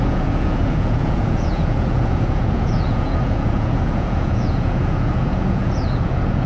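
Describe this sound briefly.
Steady low rumble of a large chemical tanker passing close by under way.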